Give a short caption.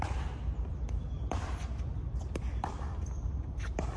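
Pickleball rally.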